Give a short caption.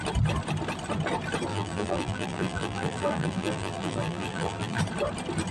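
Treadle sewing machine stitching free-motion embroidery, its needle running in a fast, steady clatter.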